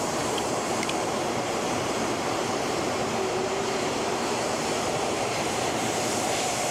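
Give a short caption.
Taiwan High Speed Rail 700T high-speed train running past along the platform: a steady rushing noise of the train.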